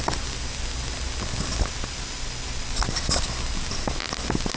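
Scattered light clicks and handling noises as a plastic card is moved about close to the microphone: a single click, a pair about three seconds in, and a short cluster near the end, over a low steady hum.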